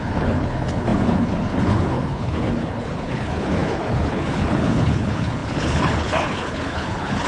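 Spinning roller coaster car running on its track: a steady loud rumble with rushing noise throughout.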